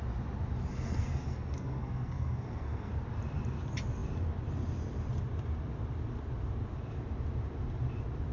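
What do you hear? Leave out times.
Steady low rumble.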